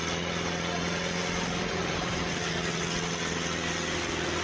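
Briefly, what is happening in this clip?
Mahindra Arjun 605 tractor's four-cylinder diesel engine running steadily under heavy load while dragging a disc harrow through soil.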